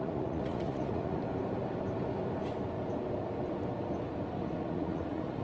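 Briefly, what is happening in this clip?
Cabin sound of a 2017 MCI J4500 coach pulling away from a stop.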